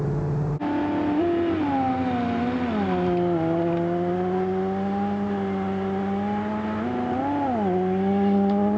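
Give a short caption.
Sport motorcycle engine held at high revs, its pitch dipping and rising with the throttle.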